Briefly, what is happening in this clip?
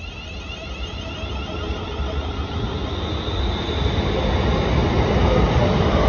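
A ScotRail electric multiple-unit train pulling away from the platform, its running noise building steadily as it gathers speed past.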